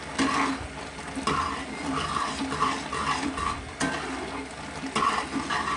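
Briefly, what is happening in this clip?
A flat metal spatula stirring and scraping a thick, grainy milk-and-sugar mixture in a metal pan, in irregular strokes with sharp clicks against the metal. The mixture sizzles on a high flame as the reduced milk cooks down for kalakand and starts to brown.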